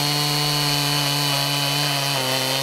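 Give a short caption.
Makita two-stroke gasoline chainsaw running at high revs under load, its Husqvarna safety chain cutting through a stack of pine 4x4s. The engine note holds steady.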